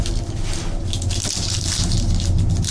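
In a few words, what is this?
card pack wrapper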